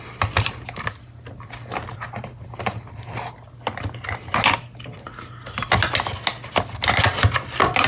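Scattered light clicks and taps of a hex driver and hard plastic parts being handled on the underside of a Traxxas Sledge RC truck, with a sharper tap a little past halfway and a busier run of clicks near the end.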